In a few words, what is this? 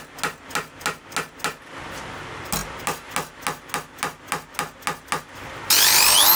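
tapping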